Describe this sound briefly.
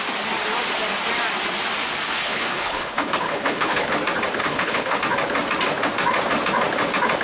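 Water pouring from a flume onto a wooden overshot waterwheel and splashing off its buckets: a steady rush.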